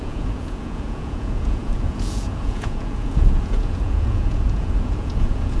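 2016 Honda Pilot AWD in sand mode crawling over a steep, rutted dirt slope with its traction control working: a low, uneven rumble of engine, tyres and suspension heard inside the cabin. A brief hiss comes about two seconds in.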